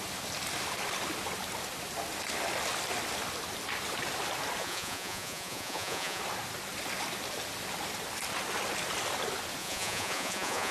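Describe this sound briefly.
Small lake waves lapping and splashing in a slow, uneven rhythm, with a few sharper splashes.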